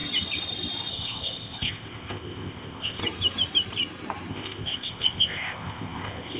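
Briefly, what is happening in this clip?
Young chickens feeding on spinach leaves scattered on a concrete floor: light pecking taps.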